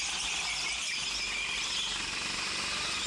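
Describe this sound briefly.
Go-kart running at speed, picked up onboard: a continuous tyre squeal through the corners over a steady low engine note, with no break.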